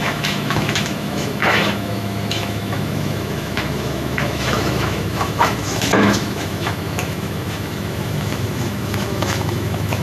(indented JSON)
{
  "title": "Fričova 6 - Flat sounds with a cat",
  "date": "2020-04-14 14:30:00",
  "description": "the sounds of my flat",
  "latitude": "49.22",
  "longitude": "16.58",
  "altitude": "251",
  "timezone": "Europe/Prague"
}